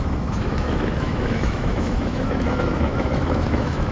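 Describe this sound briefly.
Outdoor street ambience: a steady low rumble.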